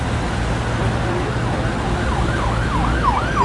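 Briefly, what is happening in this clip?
City street traffic with a steady low rumble.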